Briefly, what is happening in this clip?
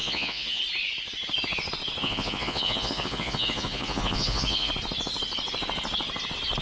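A large flock of small birds chattering in a marsh, many chirps and calls overlapping into one continuous twittering.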